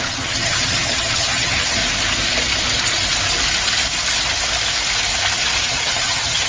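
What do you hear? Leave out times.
Small waterfall pouring off a mossy rock ledge and splashing steadily into a pool below.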